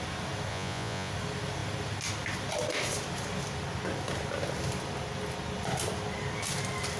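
Kitchen utensils and a cup handled on a tiled counter: a quick cluster of sharp clicks and clinks about two to three seconds in, and another knock near six seconds, over a steady low hum.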